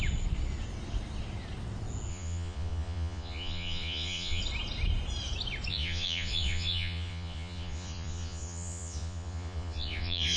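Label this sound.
songbird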